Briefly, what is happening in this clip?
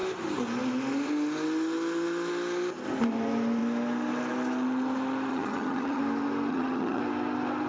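Big-turbo Dodge Stealth's 3.0-litre V6, running a Borg Warner S380 turbo on 23 psi of boost, at full throttle on a drag-strip launch and pass.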